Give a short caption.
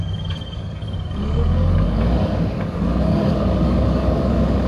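JCB 3DX backhoe loader's diesel engine running under load as the backhoe digs in wet mud.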